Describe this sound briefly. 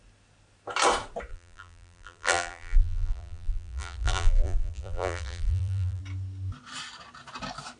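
Hand assembly of a sheet-metal equipment case: scattered clicks, knocks and scraping as parts are fitted and screwed together, with a few longer rasping bursts.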